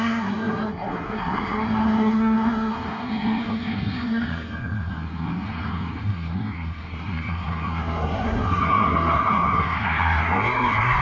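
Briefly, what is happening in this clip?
Drift car engine revving up and down as the car slides, with tyres squealing against the skid pad.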